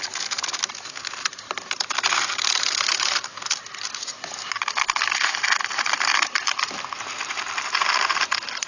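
Hand screwdriver working the bolts out of a car's centre console trim: bouts of dense, irregular clicking and rattling of the tool and loose fasteners, with one sharper knock about halfway through.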